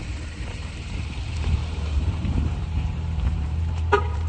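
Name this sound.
car horn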